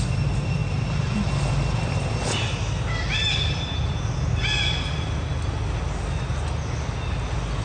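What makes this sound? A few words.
animal calls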